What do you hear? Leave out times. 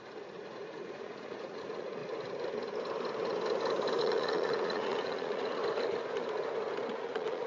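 Gauge 1 live steam model of an NSWGR C32 (P6) locomotive running past.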